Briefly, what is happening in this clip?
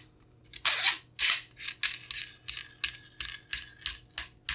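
Small stainless-steel shotgun parts (operating rod and guide) clicking and scraping as they are fitted by hand over the gas tube under the barrel.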